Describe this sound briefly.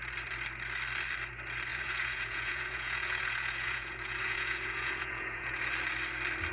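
ATV engines running with a rattling, clattering noise over them, and a low engine note that rises and falls now and then.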